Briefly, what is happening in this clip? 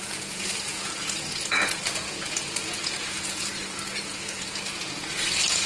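Chopped ginger sizzling in hot ghee and oil in a kadai.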